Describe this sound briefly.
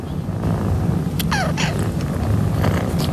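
Orange tabby kitten purring steadily.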